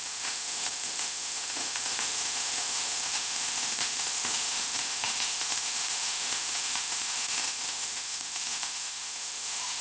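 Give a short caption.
Chopped onion sizzling in hot oil in a steel kadhai, a steady loud hiss.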